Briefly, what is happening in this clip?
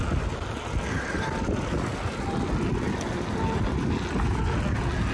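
A bicycle rolling along during a ride, with a steady low wind rumble on the microphone and a few small knocks.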